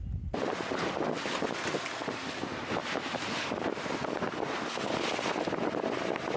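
Wind buffeting the microphone and water rushing and splashing against the hull of a boat under way on open water, starting suddenly about half a second in.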